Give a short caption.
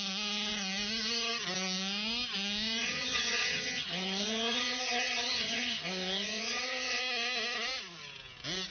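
35cc two-stroke gas engine of a large-scale RC buggy, revving hard in repeated throttle pulls.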